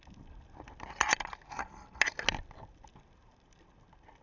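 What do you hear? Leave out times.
Underwater sound picked up by a sunken action camera: a quiet steady hiss of the sea, broken by muffled knocks and rattles.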